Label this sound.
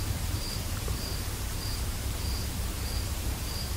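insect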